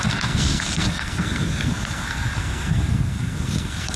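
Handling noise on a camcorder microphone as the camera is carried along: a heavy, uneven low rumble from the operator's steps, with scattered sharp clicks, most of them in the first two seconds.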